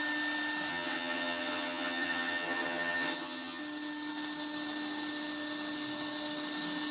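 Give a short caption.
CNC router spindle running with a steady high whine while its cutter mills a clear acrylic sheet, over a constant hiss of cutting.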